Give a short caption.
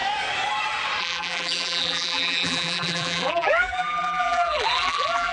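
Indoor volleyball rally in a large gym: the ball struck again and again, sneakers squeaking on the court floor, and players and spectators calling out.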